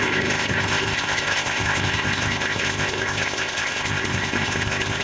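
Mitsubishi Colt T120's four-cylinder petrol engine idling steadily under the open hood. Its distributor is being turned by hand to set the ignition timing.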